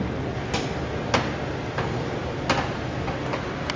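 A few scattered sharp clicks, about four in all and spaced irregularly, over a steady background hiss, with a brief low voice sound at the very start.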